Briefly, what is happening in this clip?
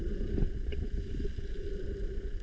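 Underwater ambience picked up by a submerged camera: a steady low rumble and drone, with scattered sharp clicks and pops throughout.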